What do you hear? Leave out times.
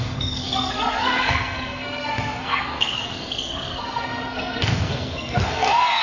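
Volleyball play in a gym hall: ball contacts and sneaker sounds ring out against the crowd's shouting voices.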